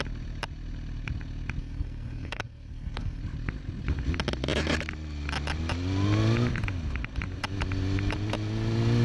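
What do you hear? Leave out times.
Suzuki GSX-R1000's inline-four engine accelerating hard.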